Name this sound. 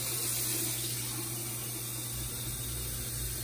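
pouring water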